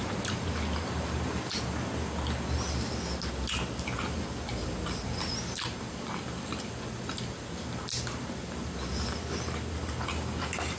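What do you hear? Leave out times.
Fork and knife clicking and scraping on a dinner plate, with chewing between the sharp clicks.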